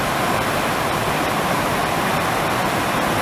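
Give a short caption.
Steady, even rushing noise, like running water.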